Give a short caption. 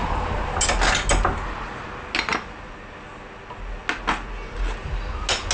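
Small metal clicks and clinks of an Allen key and brass gas fittings being worked and handled at a steel bench vise, scattered through.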